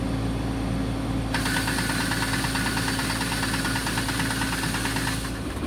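Tractor engine running steadily while it drives a Vibrope EKO rope tree shaker on a walnut tree. From about one and a half seconds in, the shaker runs for about four seconds, adding a loud rushing rattle of the shaken tree with a rapid regular beat, then stops and leaves the tractor and the shaker's drive running with a rhythmic throb.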